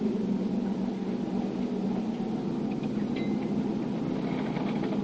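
Small car ferry's engine running steadily, an even low drone.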